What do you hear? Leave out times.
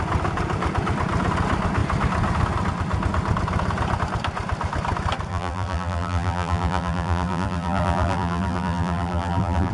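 The single-cylinder diesel engine of a Yanmar walk-behind hand tractor runs steadily with a fast, even chugging while it pulls a plow and cage wheels through paddy mud.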